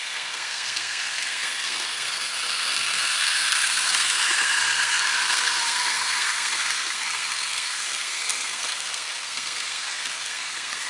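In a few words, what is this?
model train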